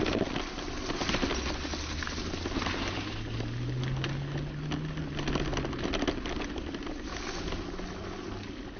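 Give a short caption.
Mountain e-bike riding down a very muddy trail: tyres rolling and slithering through mud.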